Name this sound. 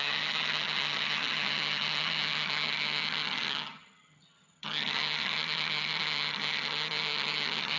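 blender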